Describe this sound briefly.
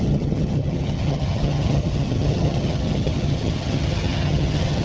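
Steady rumble of a speed trike rolling fast down an asphalt road, its wheels grinding on the surface, with wind buffeting the microphone.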